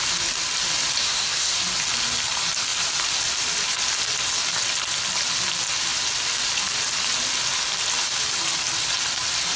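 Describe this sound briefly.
Beef and asparagus sizzling in a wok with a steady frying hiss.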